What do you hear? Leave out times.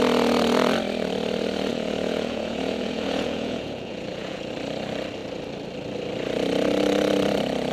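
KTM 450 dirt bike's single-cylinder four-stroke engine running under throttle, revving up and falling back again and again.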